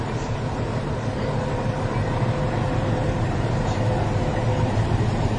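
WDS-6 diesel shunting locomotive's engine running with a steady low drone and a steady whine above it, growing a little louder as its cab comes close.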